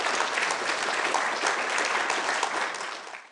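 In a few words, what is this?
applause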